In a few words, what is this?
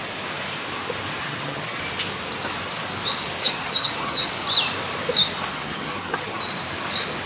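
bird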